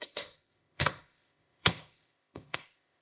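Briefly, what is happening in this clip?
Plastic bottom cover of an HP Pavilion x360 14 laptop snapping into place: about a dozen sharp clicks, irregularly spaced, as its clips catch while the edges and corners are pressed down.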